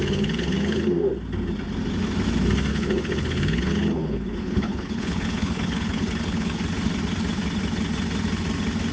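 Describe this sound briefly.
Engine revving in repeated surges.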